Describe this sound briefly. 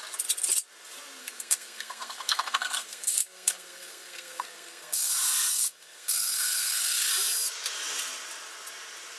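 Cordless drill/driver driving screws into plywood panels, in a string of short bursts that start and stop abruptly.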